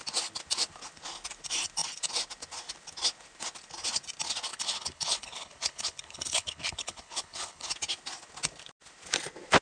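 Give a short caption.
Vegetable peeler scraping the skin off a butternut squash in quick, repeated strokes.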